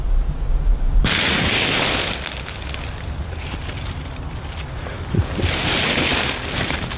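Footsteps crunching and rustling through dry fallen leaves: a loud spell about one and a half seconds in, quieter rustling after it, and a second spell near the end.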